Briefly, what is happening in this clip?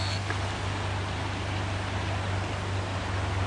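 Steady outdoor noise, an even hiss over a low hum, such as wind on the microphone.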